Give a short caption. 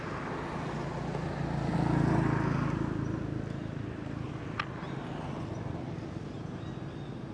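Road traffic.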